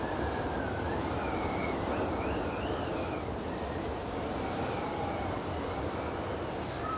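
Loud, steady rushing noise with high whistling tones that waver and glide up and down, a storm-like soundscape from the performance's sound collage.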